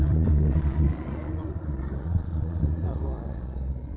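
Motorcycle engine running at low speed, heard from the bike itself, with a louder low rumble in the first second.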